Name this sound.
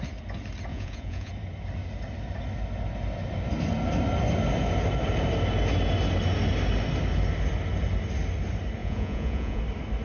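train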